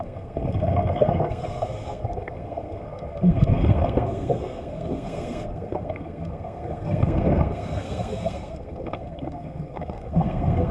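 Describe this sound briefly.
Scuba diver's breathing heard underwater through a waterproof camera housing.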